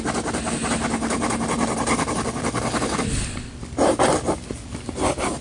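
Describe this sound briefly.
Mechanical pencil lead scratching rapidly back and forth across lined notebook paper laid on a binder, shading it in with a continuous scribble broken by a few short pauses.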